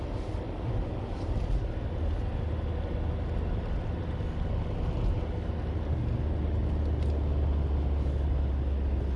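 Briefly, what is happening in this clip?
Car interior noise while driving: a steady low rumble of engine and tyres on the road, with a few small clicks.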